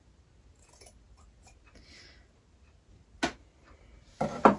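Scissors snipping through fleece fabric, a few quiet cuts in the first couple of seconds. A sharp knock comes about three and a half seconds in, and a couple of louder knocks follow near the end.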